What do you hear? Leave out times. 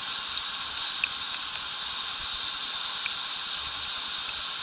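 A small waterfall pouring steadily into a pool, with water splashing in small sharp ticks. A steady buzz of cicadas runs over it.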